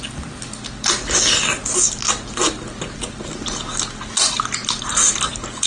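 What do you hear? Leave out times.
Close-miked eating sounds: chewing, biting and wet mouth clicks and smacks.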